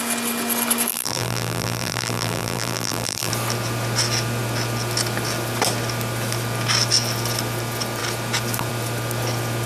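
Nylon paracord scratching and rubbing as it is threaded and worked by hand, with two sharp clicks about five and a half and eight and a half seconds in. A steady low electrical hum runs underneath and drops in pitch about a second in.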